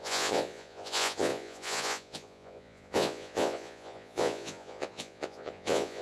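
Aerial fireworks going off in about a dozen sharp bangs at irregular intervals, several trailing a short echo.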